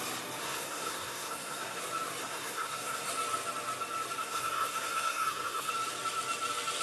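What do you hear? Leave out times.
Electric power tool running on wood.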